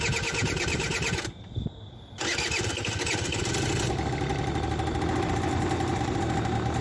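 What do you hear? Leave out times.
Honda Spree's 50cc two-stroke engine being cold-started on its electric starter. After a long stretch of faint handling clicks.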